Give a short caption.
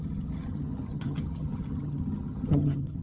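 Steady low rumble of a small boat's outboard motor running at idle, with a few knocks and clatters of gear on the aluminum boat.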